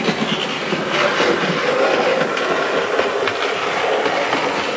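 Electric model train running along the layout track: a steady rolling noise with many small clicks from the wheels on the rails. It is picked up by the Panasonic TZ90 compact camera's built-in microphone.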